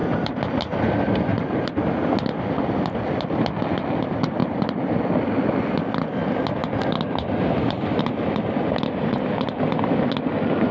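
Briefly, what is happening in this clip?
Fireworks display going off without a break: a dense run of sharp bangs and pops over a constant rumble and crackle.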